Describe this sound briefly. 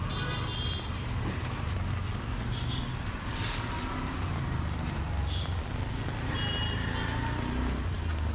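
Busy street ambience: a steady traffic rumble, passers-by talking, and short vehicle horn beeps several times.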